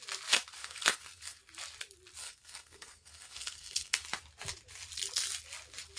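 Clear plastic wrapping crinkling and crackling as hands open and handle it, with scattered sharp crackles, the two loudest about a second and a second in.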